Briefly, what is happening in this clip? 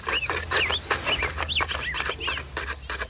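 Cardboard and plastic packaging handled while a toy fire truck is worked out of its box: a dense run of short clicks, taps and scrapes.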